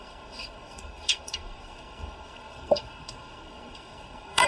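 Pieces of an Odoland camping cookware kit being handled and fitted together: a few light clicks and taps, then a louder clatter of metal pieces knocking together, with a brief ring, near the end.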